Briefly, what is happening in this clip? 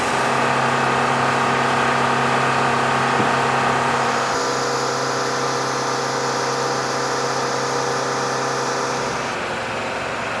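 Motorized ground equipment running with a steady hum that shifts in pitch a few times.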